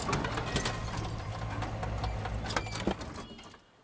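A badly dented minivan driving up and coming to a stop: a low engine hum under a dense rattling clatter from its battered body, dying away about three seconds in as the van halts.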